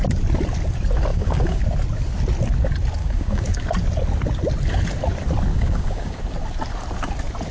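Wind rumbling on the microphone, with small waves lapping against a rocky lake shore; a loud low bump at the very start.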